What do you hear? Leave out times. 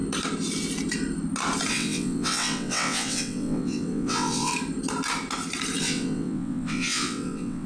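Metal spoon scraping and clicking against a stainless steel bowl as mango pulp is spooned into milk, in many short strokes.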